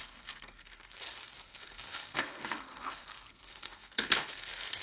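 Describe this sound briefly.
Thin plastic packaging bags crinkling and rustling as they are handled and opened.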